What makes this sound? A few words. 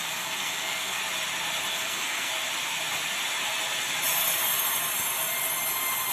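band saw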